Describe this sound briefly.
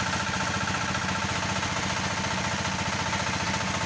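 Small single-cylinder diesel engine running steadily at a constant speed, driving a 3 kV generator.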